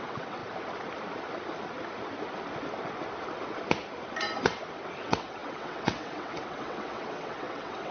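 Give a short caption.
Stream water rushing over rocks in a steady, even wash.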